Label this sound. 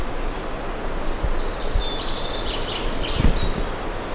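songbirds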